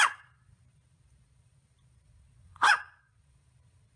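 A small dog barking twice, two single sharp barks about two and a half seconds apart, one just after the start and one near three seconds in.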